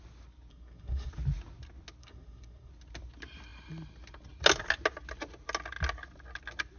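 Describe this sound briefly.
Plastic clicks and light rattling as wiring-harness plugs are unclipped from behind a car's dashboard touchscreen.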